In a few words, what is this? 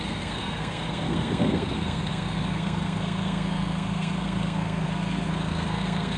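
truck engine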